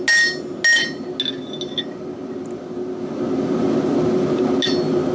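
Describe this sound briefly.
Hand hammer striking a hot nail held in a steel nail header on an anvil, heading the nail.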